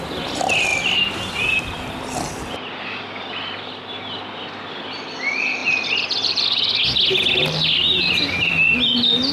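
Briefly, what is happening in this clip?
Small birds chirping and twittering in quick, repeated short calls. A few brief louder noises come in between.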